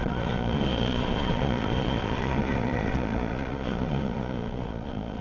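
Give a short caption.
Wind rushing over the microphone of a parachutist's head-mounted camera during canopy flight.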